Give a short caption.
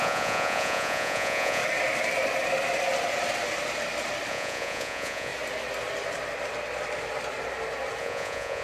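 O-gauge model trains running on the three-rail track, a steady rolling whir with motor hum.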